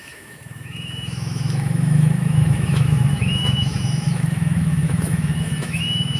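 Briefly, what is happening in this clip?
Cicadas shrilling steadily.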